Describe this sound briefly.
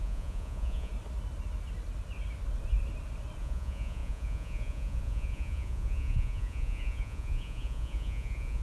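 Birds chirping continuously over a low steady rumble.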